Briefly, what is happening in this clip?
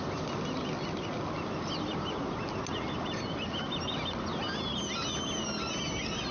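Great crested grebe chick begging for food.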